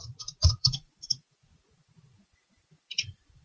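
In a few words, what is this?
computer mouse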